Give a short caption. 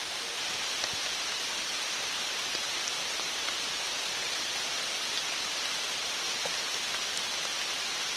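Steady rain falling in the woods, an even hiss with scattered faint raindrop ticks.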